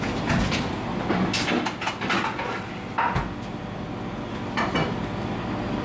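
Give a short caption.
Handling clatter: a few sharp knocks and thuds as a large, wet stingray is moved on a stainless steel table, over a steady low hum.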